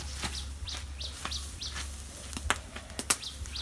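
Small birds chirping in repeated short, high, falling calls, with a few sharp cracks and pops from a burning straw pile; the loudest crack comes about three seconds in.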